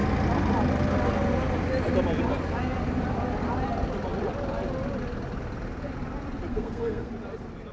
berlin: unter den linden/unterwasserstraße - the city, the country & me: kurdish demonstration
kurdish demonstration against arms transfer to turkey followed by police cars
the city, the country & me: april 10, 2011
Berlin, Germany